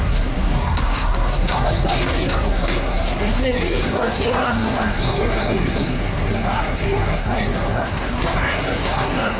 中正路, Xizhi Dist., New Taipei City - Traditional markets
New Taipei City, Taiwan